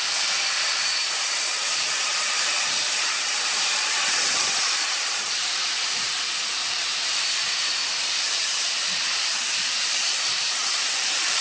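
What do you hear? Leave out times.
Steam locomotive 3016 hissing steadily as steam blows from its open cylinder drain cocks while it moves slowly forward. A faint high whine comes and goes above the hiss.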